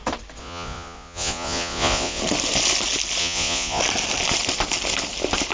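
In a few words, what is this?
bubble wrap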